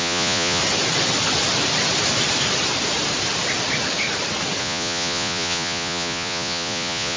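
Forest ambience: a steady high-pitched hiss or drone, with a few short bird chirps about four seconds in and again near the end.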